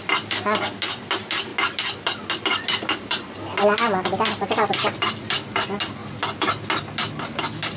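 A spatula scraping and clinking against a steel wok as food is stir-fried over a gas burner, in quick repeated strokes about four a second, with a light sizzle underneath.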